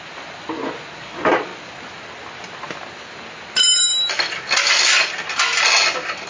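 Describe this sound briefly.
Heavy metal generator parts clanking and clinking as the alternator is fitted to the engine and its mounting hardware is handled.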